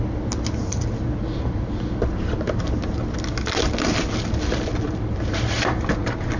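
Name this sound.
card pack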